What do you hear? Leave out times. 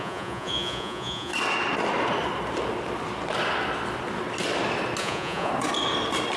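Badminton doubles rally: a quick run of sharp racket strikes on the shuttlecock.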